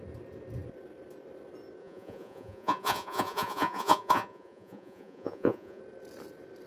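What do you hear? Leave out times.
Steel wire brush scrubbing slag off a fresh stick-weld bead on a thin galvanized steel square tube, with quick scraping strokes that make the tube ring.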